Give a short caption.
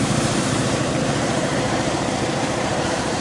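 Loaded ore train passing close by.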